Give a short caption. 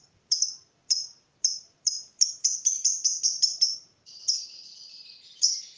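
Lovebird calling.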